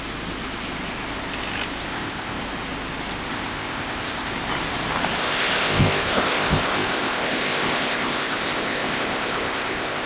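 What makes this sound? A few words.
wind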